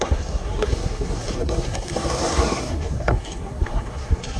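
Sailboat under way: wind buffeting the microphone and water rushing along the hull, with scattered clicks and creaks from the rigging and deck fittings. The water noise swells about halfway through.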